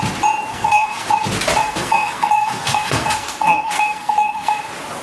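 Cattle feeding in a barn: a small neck bell clinks irregularly many times as an animal moves its head, over rustling and occasional knocks.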